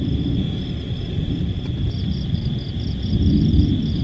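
Night insects calling: a steady high trill with a quicker pulsing chirp just above it. Underneath is a low rumble that swells a little in the second half.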